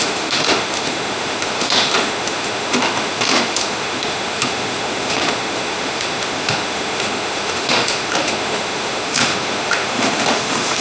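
Irregular clicks and taps of hands and a plastic pry tool working on a netbook's bare motherboard and plastic chassis, loosening parts so the board can be lifted out. The sharpest clicks come about one and a half, three and a half, seven and a half and nine seconds in.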